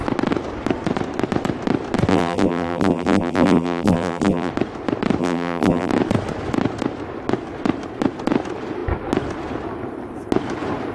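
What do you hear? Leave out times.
Fireworks display: a fading rumble from an earlier burst.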